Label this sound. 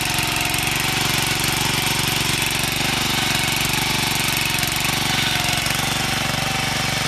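power tiller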